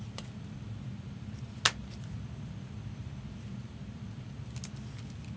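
Trading cards and clear plastic card sleeves being handled: a few soft clicks and rustles, with one sharper click about two seconds in, over a steady low hum.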